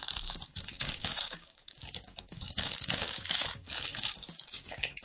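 Gold metallic foil wrapper crinkling and being torn open by hand, close to the microphone: a dense, irregular crackle with short lulls.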